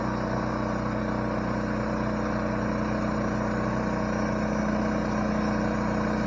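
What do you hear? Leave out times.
Hudson Little Oscar walk-behind band sawmill's small engine running steadily under load as the band blade is pushed through a red oak log, sawing off an inch-thick board.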